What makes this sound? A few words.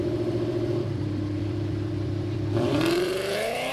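car engine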